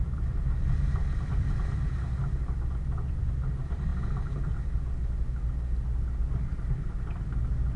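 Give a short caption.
Land Rover 90 driving slowly along a wet, rocky track: a steady low engine drone, with many scattered clicks and knocks from stones and water under the tyres and the vehicle's body.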